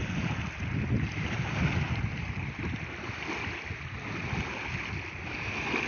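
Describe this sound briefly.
Small wind-driven waves lapping and splashing on a stony lake shore, rising and falling unevenly, with wind rumbling on the microphone.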